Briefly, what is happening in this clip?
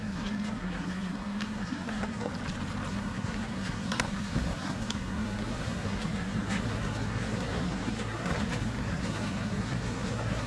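BMW M51 2.5-litre straight-six turbodiesel of a P38 Range Rover running steadily at low speed, with scattered clicks of stones crunching under the tyres.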